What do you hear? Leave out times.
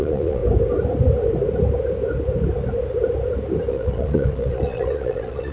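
A steady low hum with a faint crackling texture.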